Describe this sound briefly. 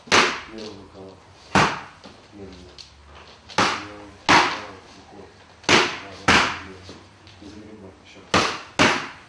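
Boxing gloves punching leather focus mitts: about twenty sharp smacks, mostly in pairs with some quick runs of three or four, each ringing briefly in the hall.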